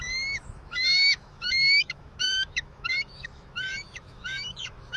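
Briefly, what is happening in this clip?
Bald eagle calling at its nest as its mate flies in.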